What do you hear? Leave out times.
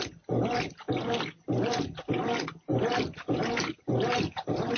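Brastemp 15 kg top-load washing machine agitating.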